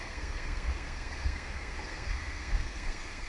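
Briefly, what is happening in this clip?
Rushing whitewater river, a steady splashing rush with a low rumble beneath it.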